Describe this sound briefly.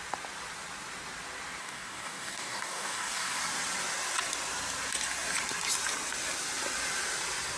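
Scattered sharp clicks and taps over a steady hiss.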